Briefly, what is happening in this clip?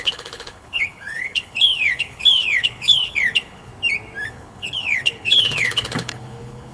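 Mockingbird singing: runs of quick, down-slurred whistled notes, each phrase repeated several times in a row before it switches to a new one, with short gaps between runs.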